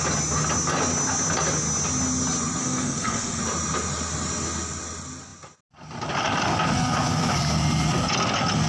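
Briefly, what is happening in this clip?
Caterpillar 320 excavator with a log grapple, its diesel engine and hydraulics running steadily while the grapple strips bark from logs, giving repeated cracks, knocks and scrapes.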